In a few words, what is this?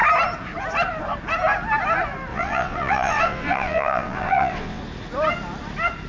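dog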